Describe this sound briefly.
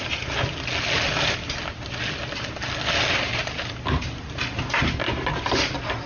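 Plastic bread bag crinkling and rustling as slices of bread are pulled out by a gloved hand, in uneven bursts, with a few sharp clicks and taps.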